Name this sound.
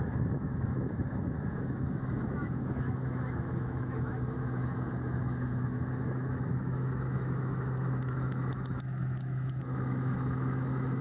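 jet ski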